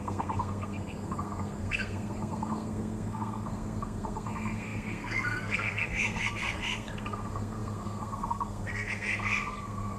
大埤池, Dawu Township - Beside the pool
Beside the pool, Bird cry, traffic sound, Many kinds of bird calls
Zoom H2n MS+XY